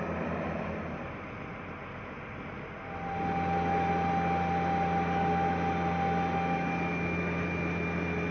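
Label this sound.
aircraft engine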